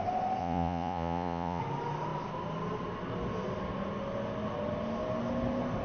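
Meitetsu 3100 series electric train accelerating, heard from inside the car: the whine of its traction motors and inverter rises steadily in pitch over the running noise of the wheels on the rails.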